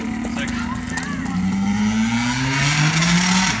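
Dirt bike engine revving up, its pitch climbing steadily for about two seconds, then dropping suddenly near the end.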